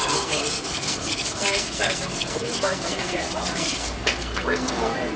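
A kitchen knife being sharpened by hand on a wet whetstone: quick, even back-and-forth strokes of steel grinding on stone, stopping about three and a half seconds in.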